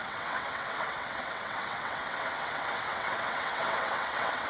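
Steady shortwave static hiss from a RadioShack DX-397 portable receiver, tuned between stations with no signal coming through.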